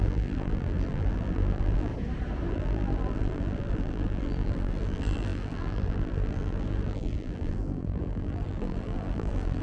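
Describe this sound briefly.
Steady low rumble of a moving escalator being ridden down, with a background murmur of voices.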